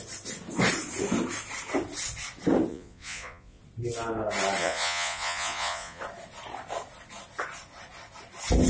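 Sandpaper rubbed by hand over a wooden chair frame in irregular strokes, with a loud low thump near the end.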